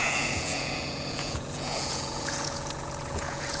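A boat motor humming steadily, a low hum with a fainter, higher steady tone above it.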